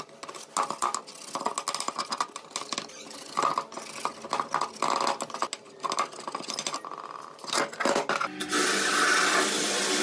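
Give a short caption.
Tool work on metal engine parts.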